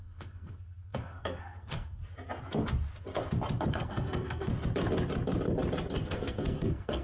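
Carpet being trimmed along the baseboard: a fast, crackling scrape of the blade working through the carpet's backing, building up about two seconds in and running on.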